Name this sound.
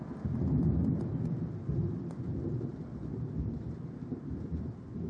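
thunder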